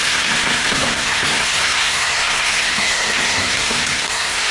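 Fresh spinach frying in olive oil in a large pan over medium heat, sizzling steadily as the leaves wilt and give off moisture.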